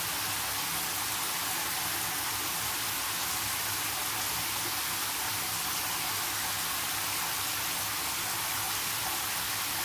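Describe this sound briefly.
Water spraying steadily from a handheld shower head into a bathtub, an even hiss of falling water.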